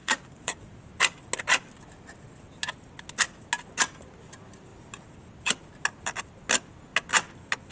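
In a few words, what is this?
fire starter rod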